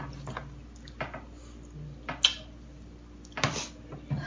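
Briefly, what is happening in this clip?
Eating sounds at a table.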